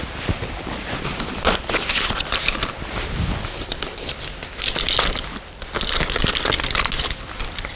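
Rustling and crinkling as ear defenders and safety glasses are put on. A single sharp click comes about one and a half seconds in, and bursts of rustling follow past the middle and again toward the end.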